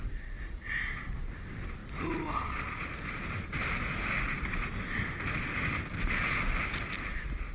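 Skis hissing and scraping over packed snow in repeated turns, with wind rushing over the microphone.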